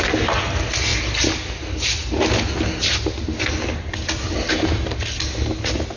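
Footsteps scuffing along the concrete floor of a storm-drain tunnel, irregular steps about one or two a second, over a steady low rumble.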